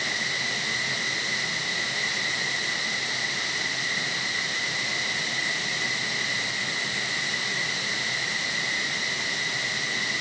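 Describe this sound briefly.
F-15SG fighter jet's engines running at ground idle: a steady high-pitched whine over a rushing hiss, unchanging throughout.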